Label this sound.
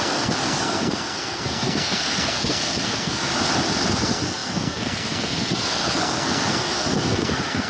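sea waves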